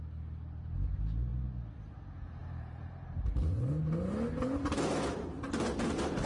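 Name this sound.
car engine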